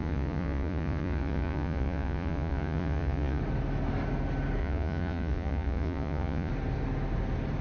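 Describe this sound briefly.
Police helicopter circling overhead.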